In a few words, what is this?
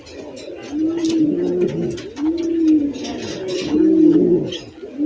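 pigeon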